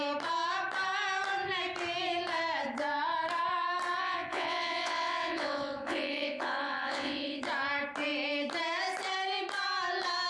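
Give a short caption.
A group of women singing a Hindi devotional bhajan together without instruments, keeping time with steady rhythmic hand claps.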